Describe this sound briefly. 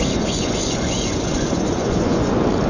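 Shimano Saragosa 10000 spinning reel's drag buzzing in a high, fast-ticking whine as a hooked blacktip shark runs off line toward the backing.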